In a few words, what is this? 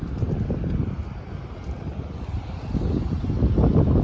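shopping cart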